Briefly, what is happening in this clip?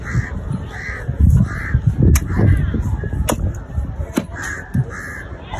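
A heavy knife chopping fish on a thick wooden block.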